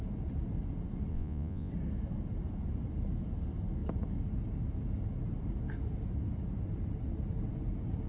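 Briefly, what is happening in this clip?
Steady cabin noise inside an Airbus A330-300 airliner: an even, low rumble of engines and airflow that does not change.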